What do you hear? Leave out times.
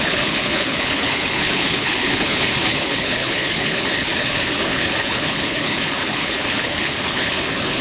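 Steady rush of air over a PW-6U glider's cockpit canopy on aerotow, with the Pawnee tow plane's engine running ahead.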